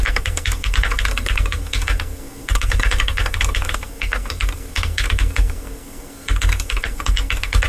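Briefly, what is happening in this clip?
Continuous fast typing on a Keychron Q3 mechanical keyboard, a gasket-mounted aluminium TKL fitted with lubed JWK Ultimate Black linear switches and SA-profile PBT keycaps. The keystrokes run in quick runs.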